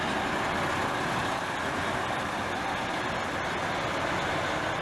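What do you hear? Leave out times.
Romanian-built MÁV M47 class diesel-hydraulic shunting locomotive running by at close range, a steady loud engine-and-rail noise with no sudden events.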